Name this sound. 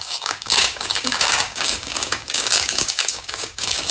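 card pack wrapper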